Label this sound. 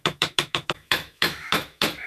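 carving chisel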